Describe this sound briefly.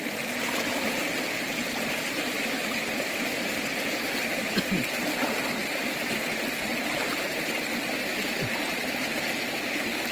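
A shallow, rocky river flowing steadily over stones, with a few small splashes from a person wading and swimming in the pool.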